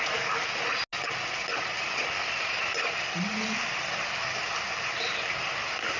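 Cornflour-coated bitter gourd slices deep-frying in hot oil in a wok, a steady sizzle. A metal ladle stirring them clicks against the wok a few times. The sound cuts out for an instant about a second in.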